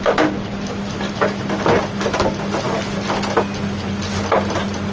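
Short plastic knocks and clicks as hands handle the back casing of a CRT television: a quick pair at the start, the loudest about two seconds in, another near the end. A steady low hum runs underneath.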